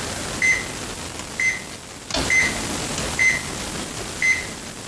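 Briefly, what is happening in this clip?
Sub-Zero refrigerator control panel beeping faintly as its Colder key is pressed again and again to step through configuration codes.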